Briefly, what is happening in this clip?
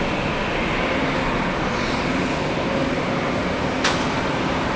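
Steady airport apron noise: a continuous engine and machinery hum from aircraft and ground equipment.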